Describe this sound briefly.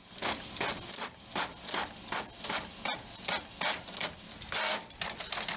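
Canon Pixma MX922 inkjet printer running a print job: its motors whir and its mechanism clicks and ticks in quick repeated runs.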